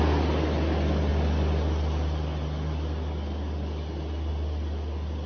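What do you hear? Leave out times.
Passenger train hauled by an electric locomotive running past close alongside a platform: a steady low hum with the rumble of wheels on rails. It fades gradually as the coaches go by.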